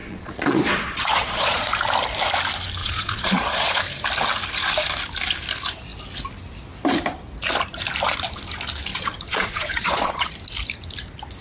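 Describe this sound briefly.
Hands sloshing and lifting cabbage leaves in a wheelbarrow of water, water trickling and dripping off them back into the barrow in irregular splashes.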